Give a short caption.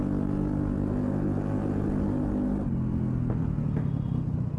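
Yamaha Fascino scooter's single-cylinder engine running loud through an aftermarket Akrapovic exhaust with the DB killer removed. The revs rise and fall again and again.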